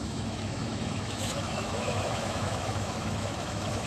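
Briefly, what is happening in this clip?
Bicycle tyres rushing through shallow flood water.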